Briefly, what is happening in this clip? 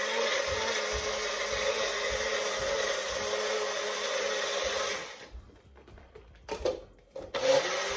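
Single-serve bullet-style blender running, crushing frozen popsicles with syrup into a slush.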